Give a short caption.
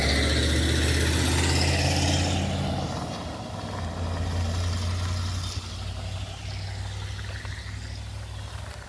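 A road vehicle driving past.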